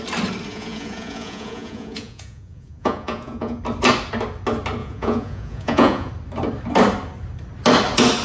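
A steady whir that stops about one and a half seconds in. Then a series of sharp metal knocks during work on a steel mower deck, irregular at about one a second, with three quick ones near the end.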